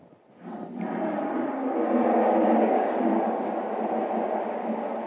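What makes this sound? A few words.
chanting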